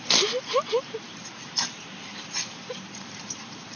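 Pomeranian giving four quick, short whimpers, each rising in pitch, within the first second, with a brief noisy snort or rustle just before them and another about two seconds in.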